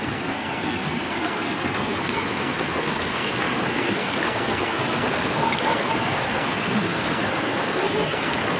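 Small waterfall and the shallow rocky stream below it: a steady rush of falling and running water, growing slowly louder.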